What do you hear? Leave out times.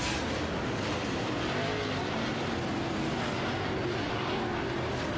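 A field of dirt-track modified race cars running laps, their V8 engines under throttle. The engines blend into one steady, continuous sound that does not let up.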